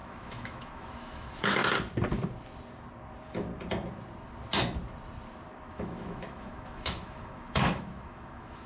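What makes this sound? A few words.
cordless drill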